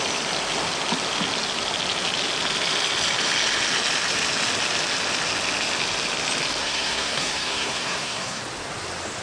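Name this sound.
sizzling pan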